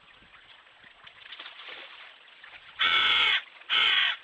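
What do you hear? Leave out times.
A stream running steadily.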